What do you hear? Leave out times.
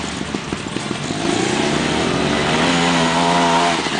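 TRS 250cc two-stroke trials motorcycle climbing a steep dirt hill, its engine revving in repeated rising surges.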